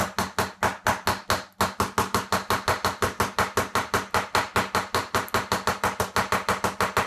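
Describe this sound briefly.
Hammer striking small metal jewellery pieces on a steel bench block in a fast, even run of blows, each with a short metallic ring from the block.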